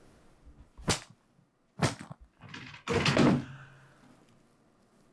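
A handgun being handled: two sharp clicks about a second apart, then a louder clatter and thump about three seconds in.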